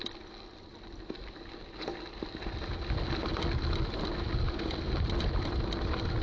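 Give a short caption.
Mountain bike rolling fast over a gravel dirt road: tyres crunching, small rattles and clicks from the bike, and a low rumble of wind on the bike-mounted camera's microphone.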